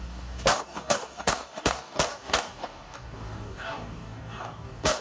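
Seven gunshots fired by police: six in quick succession, about two and a half a second, then a seventh about two and a half seconds later.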